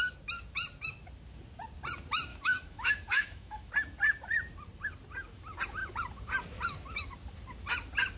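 Bắc Hà xù puppies yelping and whining over and over in short, high calls, several a second, with brief lulls. They are clamouring to be fed.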